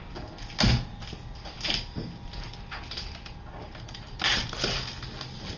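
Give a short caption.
Plastic protective wrap on a new printer being cut with a utility knife and pulled at: crinkling and tearing, with about five sharp cracks spread through it.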